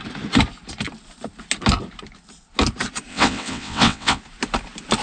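Plastic clicks and knocks from the BMW E39 centre-console cup holder and its surrounding trim being worked loose by hand, coming irregularly throughout.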